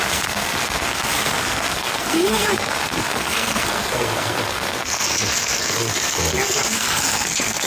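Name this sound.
rain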